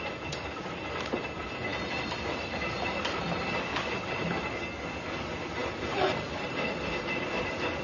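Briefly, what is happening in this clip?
Factory machinery in a match factory running steadily, a dense rattling noise with a faint high whine and a few sharp clicks.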